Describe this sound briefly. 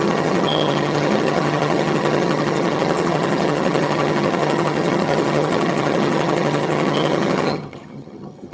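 Janome DC1018 computerized sewing machine stitching through fabric.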